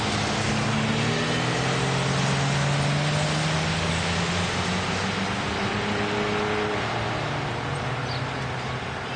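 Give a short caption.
Steady street traffic noise.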